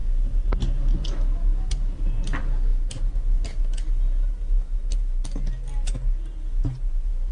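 Scattered faint clicks and taps at irregular intervals, from tailoring tools and cloth being handled on a cutting table.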